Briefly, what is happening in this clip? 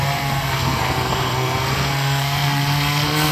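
Troy-Bilt TB4218 42cc two-stroke chainsaw running at high revs while cutting into an oak stump, its engine pitch sagging and picking up again as the chain bites and frees in the wood.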